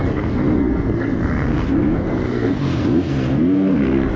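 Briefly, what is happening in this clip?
Dirt bike engine ridden hard on a motocross track, its pitch rising and falling again and again with throttle and gear changes.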